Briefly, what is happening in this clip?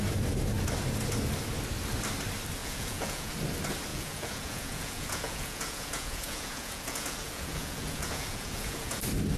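Steady rain with rolling thunder.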